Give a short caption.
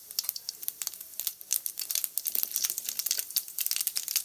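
Mustard seeds and urad dal frying in hot oil in a kadai, the mustard seeds spluttering.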